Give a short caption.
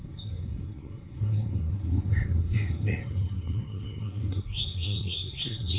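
Small birds chirping in short quick series, over a steady high-pitched whine and a low background rumble.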